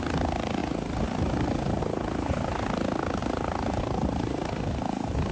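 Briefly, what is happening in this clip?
Eurocopter EC135 helicopter on the ground with its engines running and main rotor turning, a steady dense rotor and turbine noise with a faint high whine over it.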